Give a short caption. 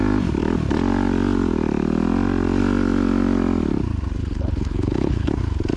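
Yamaha YZ250F's four-stroke single-cylinder engine revving up and down again and again as the throttle opens and closes.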